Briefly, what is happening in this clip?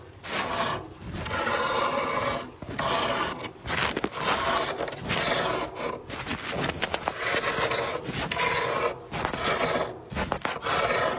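Thick freezer frost being scraped away with a thin tool.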